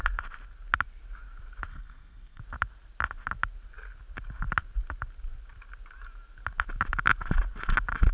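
Paintball markers firing: a string of sharp, irregular pops, coming faster and louder in the last two seconds, over low wind and handling rumble on a camera mounted on the marker.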